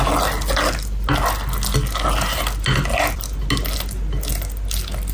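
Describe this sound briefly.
Metal teaspoon stirring and mashing cottage cheese in a glass bowl.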